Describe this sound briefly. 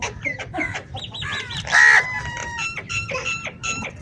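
A group of house crows calling while feeding: a run of short, varied calls and chatter.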